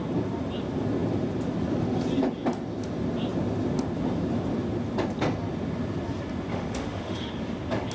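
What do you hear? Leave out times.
Railway noise heard in the cab of a stopped electric train: a steady low hum with train clatter.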